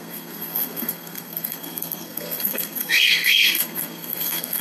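Foil wrapper of a Kinder Surprise egg being peeled off by hand, with faint crinkles and small clicks. About two and a half seconds in come two short, high squeaks close together, louder than the foil.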